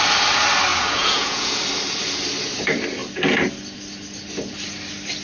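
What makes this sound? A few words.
metal parts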